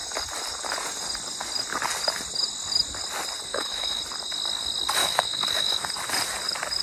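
Meadow crickets and other insects singing together in several steady high trills, one of them pulsing. Footsteps brush and crunch irregularly on a grassy path.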